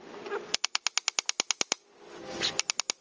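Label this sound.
hammer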